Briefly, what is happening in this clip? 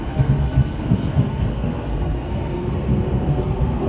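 Saikyō Line electric commuter train running at speed, heard from inside the carriage: a steady low rumble of wheels on rail with a faint motor whine, growing gradually louder.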